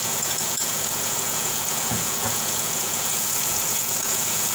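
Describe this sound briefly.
Sliced carrot, onion and green bell pepper stir-frying in oil in a nonstick frying pan: a steady sizzle, with occasional light clicks as the stirring chopsticks hit the pan.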